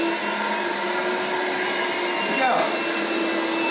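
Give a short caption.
An electric motor running steadily with a constant hum.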